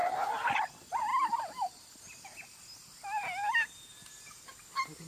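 A dog yelping in distress as a leopard seizes it: three high, wavering cries, each about half a second long.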